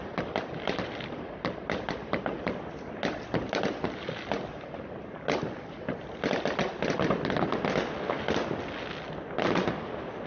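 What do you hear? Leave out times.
Fireworks going off all across a city in a dense, unbroken barrage of overlapping bangs and crackles.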